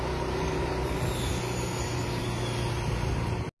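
A vehicle engine running steadily with a low hum, cutting off suddenly near the end.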